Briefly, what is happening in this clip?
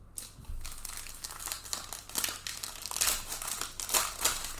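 Crinkling and tearing of trading card pack wrapping as packs are opened and cards handled.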